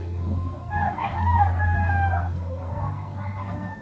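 A rooster crowing once, about a second in, over a steady low hum.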